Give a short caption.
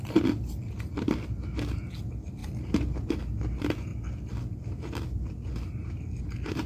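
Fresh freezer frost being crunched.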